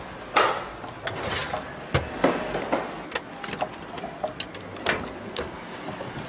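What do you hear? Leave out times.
Irregular clicks, knocks and rubbing of horn-loudspeaker parts, small components and circuit boards being handled and fitted on a workbench.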